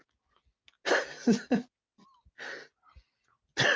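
A man coughing: a short cluster of two or three coughs about a second in, followed by a faint breath.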